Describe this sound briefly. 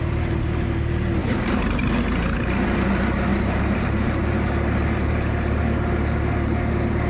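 Minneapolis-Moline tractor engine running on propane, heard from the tractor itself.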